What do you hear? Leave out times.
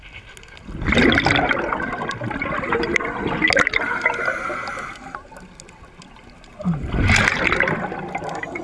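Water rushing and gurgling around an underwater camera as the diver moves and handles a speargun.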